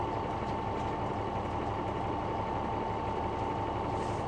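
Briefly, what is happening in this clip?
Caterpillar C9 ACERT diesel engine of a 2004 Neoplan AN459 articulated bus running steadily, heard from inside at the back of the bus, with a steady high whine over the engine sound.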